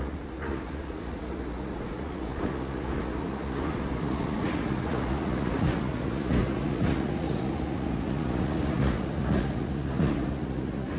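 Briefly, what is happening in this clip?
EP2K electric locomotive and its passenger coaches rolling slowly past on arrival, over a steady low rumble and hum.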